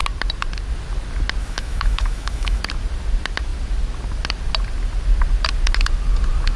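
Irregular sharp clicks and ticks of handled fishing gear rattling as it is carried along, at times several a second, over a constant low rumble.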